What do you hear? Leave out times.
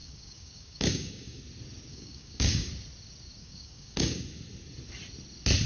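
A 500-gram multi-shot fireworks cake firing.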